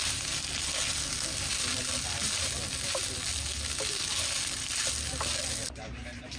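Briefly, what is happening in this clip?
Food sizzling in a hot pan: a dense, steady crackle with a few light taps.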